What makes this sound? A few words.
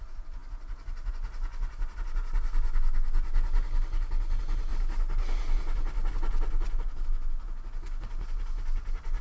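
crayon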